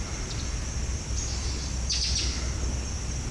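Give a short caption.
Steady, high-pitched drone of insects, faint.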